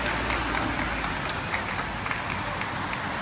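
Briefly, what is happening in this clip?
Street traffic: cars driving steadily past on a city avenue.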